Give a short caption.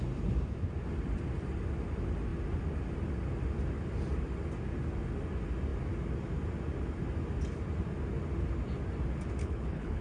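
Steady low rumble inside an Airbus A319-100 cabin, from the engines and airflow, with a few faint clicks.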